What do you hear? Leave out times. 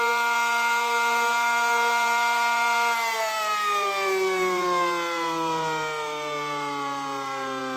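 ACA Cyclone 125 outdoor warning siren sounding a steady tone.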